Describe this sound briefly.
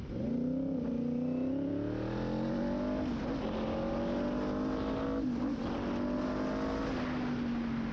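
Yamaha R1 1000cc four-cylinder engine of a stage 1 tuned super quad under way, its note rising and falling several times as the throttle is opened and closed through the gears.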